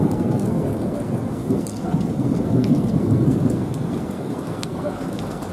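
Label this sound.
thunder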